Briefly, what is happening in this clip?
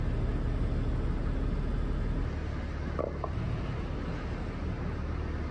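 Tractor's diesel engine running steadily, a low even hum.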